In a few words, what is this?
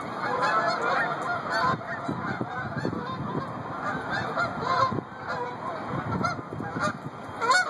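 goose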